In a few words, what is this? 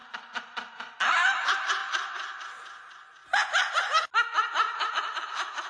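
laughter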